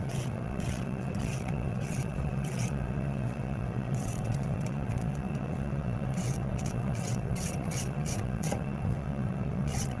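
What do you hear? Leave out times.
Ratchet wrench clicking in quick runs with short pauses as the adjustment nuts on a disc brake's rods are run down to close the air gap, over a steady low hum.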